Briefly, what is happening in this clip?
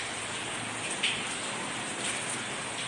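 Marker pen writing on a whiteboard: a few faint brief scratching strokes over a steady low background hiss.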